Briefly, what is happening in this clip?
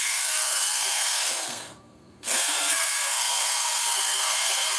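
Handheld Work Sharp belt sharpener running, its abrasive belt grinding along the steel edge of a shovel blade.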